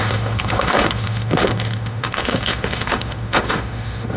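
Clear plastic doll packaging being handled: crinkling and sharp plastic clicks and snaps as the doll is worked out of her blister tray, the loudest snap about a second in.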